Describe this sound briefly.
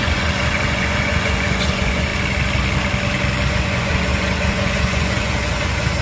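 Heavy diesel engine of earthmoving machinery running steadily.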